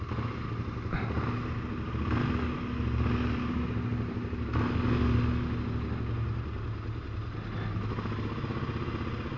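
Motorcycle engine running steadily at low revs, a continuous low hum with a slight swell about four and a half seconds in.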